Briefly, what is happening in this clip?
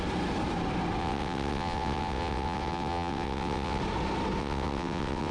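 Racing kart engine running continuously at race speed.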